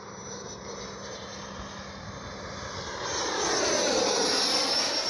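Electric ducted fan of an E-flite F-16 Thunderbirds 80mm EDF jet whining in flight. It grows much louder about three and a half seconds in as the jet passes by, and its whine falls slightly in pitch.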